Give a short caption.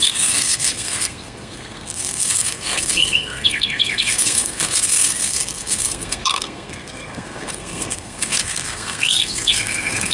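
Gloved hands scraping and rummaging through loose, crumbly soil and roots, a dense run of rustles and scratches.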